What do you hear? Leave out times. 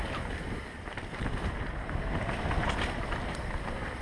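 Wind buffeting a helmet-mounted camera's microphone on a fast mountain-bike descent, with the tyres rumbling and the bike rattling over a rough dirt trail.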